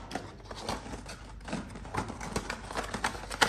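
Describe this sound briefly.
Cardboard packaging of a reed diffuser being handled and opened: irregular taps, knocks and rustling of card and paper.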